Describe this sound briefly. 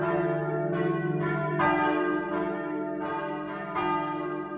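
Church bells ringing a peal.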